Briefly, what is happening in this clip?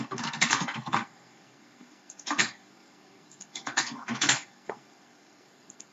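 Computer keyboard typing in several short bursts of rapid keystrokes, with pauses in between.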